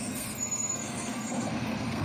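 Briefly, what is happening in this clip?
Mack LEU garbage truck's diesel engine running steadily at a raised speed.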